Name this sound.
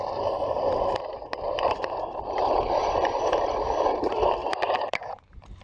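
zipline trolley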